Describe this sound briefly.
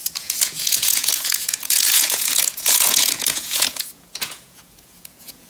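Foil wrapper of a football trading-card pack being torn open and crinkled.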